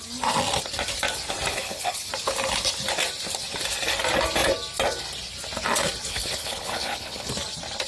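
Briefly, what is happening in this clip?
A steel knife scraping and clicking against the cups of an aluminium idli plate, prising out eggs steamed in it, with clinks of metal on metal.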